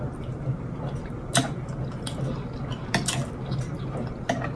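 A person quietly chewing a mouthful of shrimp and grits, with a few short sharp clicks.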